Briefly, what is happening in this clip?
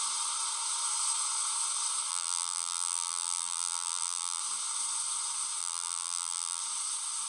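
DCC sound decoder in a model Class 91 electric locomotive playing the standing loco's sound: a steady, fan-like hiss that slowly fades away.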